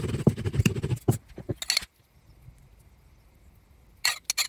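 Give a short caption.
Wooden rolling pin rolling back and forth over dough on a silicone mat.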